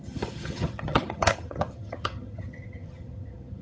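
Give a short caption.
Kraft paper mailer bag rustling and crinkling as a cat wriggles inside it.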